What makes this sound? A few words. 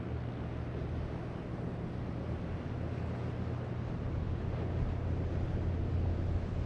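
boat engine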